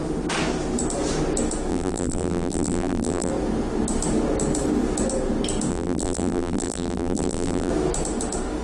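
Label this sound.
computer keyboard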